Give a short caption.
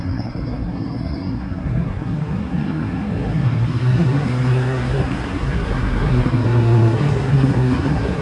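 Outdoor background ambience.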